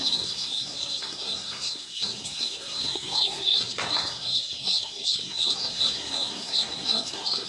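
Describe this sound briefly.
A crowded brood of ducklings peeping nonstop, many short high peeps overlapping into a steady chorus.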